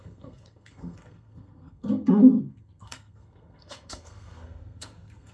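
Close-miked eating sounds of two people biting into and chewing shrimp boil food: wet lip smacks and mouth clicks, with a brief slurping hiss just after four seconds. A short burst of voice about two seconds in is the loudest sound.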